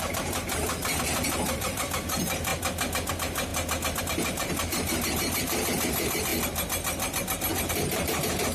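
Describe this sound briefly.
A Komatsu JTHB210 hydraulic breaker on a Komatsu PC210-10M0 excavator hammers rock in rapid, steady blows over the excavator's diesel engine running under load.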